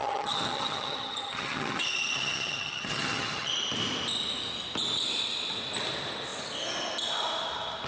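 A basketball dribbled on a hardwood gym floor, bouncing about once a second, with high-pitched sneaker squeaks on the wood throughout, in a reverberant gym.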